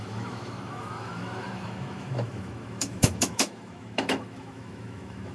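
Sharp metal-on-metal knocks as an axle shaft is fitted into a CV joint clamped in a steel bench vise, with a hammer in hand: four quick knocks about three seconds in and two more about a second later, over a steady low hum.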